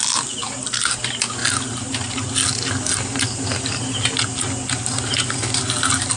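Biting and chewing deep-fried crispy native crab, the fried shell crunching and crackling in short irregular bursts, over a faint steady low hum.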